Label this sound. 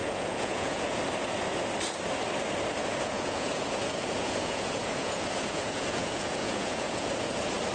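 rain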